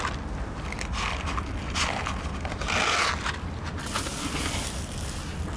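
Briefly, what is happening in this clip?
Dry cat kibble crunching and rattling.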